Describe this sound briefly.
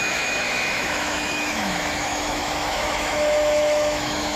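CNC router cutting wood: a steady high spindle whine and lower hums over a loud rushing noise. The pitch glides briefly a couple of times.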